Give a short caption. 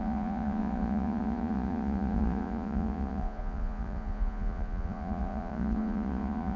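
BMW M2 Competition's twin-turbo straight-six, breathing through a Remus race rear-section exhaust, running under steady driving load.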